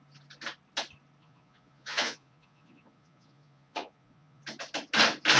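Curtains being pulled open: a run of short scraping, rustling strokes as the curtain slides along its rail, the loudest two near the end.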